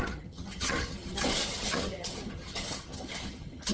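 Kitchen knife slicing a green chili into rings on a plastic cutting board: short, sharp taps of the blade on the board, about two a second.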